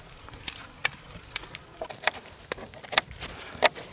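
A small knife cutting and peeling the dry papery skin off an onion, heard as a handful of sharp, irregular crackling clicks over quiet.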